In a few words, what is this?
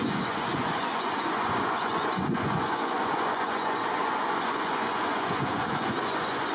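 great tit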